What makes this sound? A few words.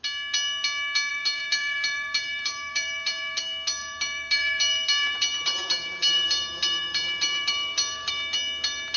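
crossing bell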